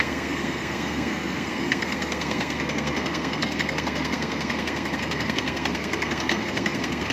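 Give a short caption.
Loader-mounted hydraulic guardrail post driver hammering steadily with rapid repeated blows, over its running engine.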